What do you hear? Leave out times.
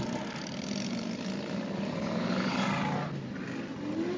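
Motorcycle engines running at idle close by, heard from inside a car.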